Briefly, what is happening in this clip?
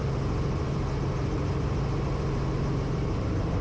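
Helicopter in flight: a loud, steady drone of rotors and engine with a constant low hum.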